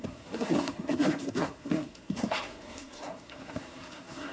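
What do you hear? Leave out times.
Microfiber cloth rubbing and wiping across the furnace collector box face in short, irregular scrubbing strokes as excess sealant is wiped away.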